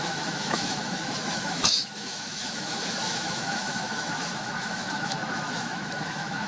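Steady outdoor background noise with a faint held high tone, a few small ticks, and one sharp click about one and a half seconds in.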